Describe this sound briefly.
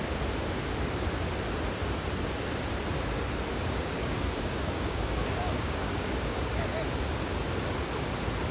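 Torrent of muddy floodwater released by a water burst at a hydroelectric project, rushing down a hillside in a steady, unbroken rush of noise.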